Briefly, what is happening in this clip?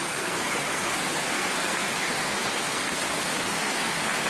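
Very heavy rain pouring down steadily, splashing into standing water on the ground and onto leaves and plant pots: a dense, even hiss with no let-up.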